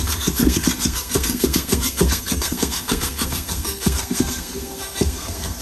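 Sandpaper rubbed back and forth on a refrigerator compressor's steel tube in quick, uneven strokes, cleaning it to bare metal so the flux and braze will take.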